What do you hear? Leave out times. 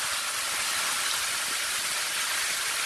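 Heavy rain mixed with hail pouring down onto a street and rooftops.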